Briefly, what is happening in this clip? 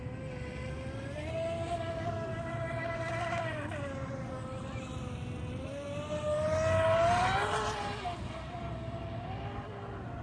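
Feilun FT012 RC boat's brushless electric motor whining as the boat runs across the water, its pitch rising and falling with the throttle.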